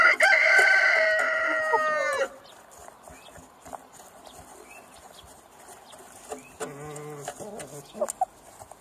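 A rooster crowing once: a loud call of about two seconds near the start, dropping in pitch at its end. A lower, shorter sound follows about six and a half seconds in.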